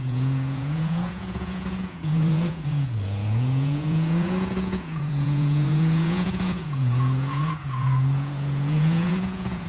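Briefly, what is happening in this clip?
Dodge Ram pickup's engine revved up and down over and over during a burnout.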